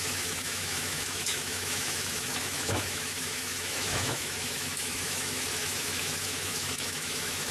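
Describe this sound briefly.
Food deep-frying in a pot of hot oil: a steady sizzle, broken by a few sharp pops.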